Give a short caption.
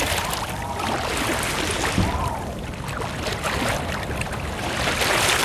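Sea water washing in and out.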